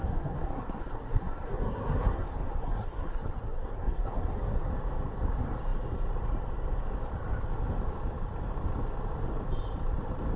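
Yamaha FZ25 motorcycle riding steadily along a road: its single-cylinder engine running under a loud, steady rush of wind on the action camera's microphone.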